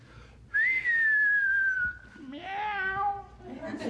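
A single whistled note, loud, that rises briefly and then slides slowly down over about a second and a half. A short, high vocal sound follows near the end.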